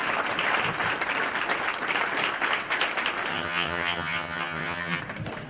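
Audience applauding: dense, steady clapping from many hands that starts to thin out and fade near the end.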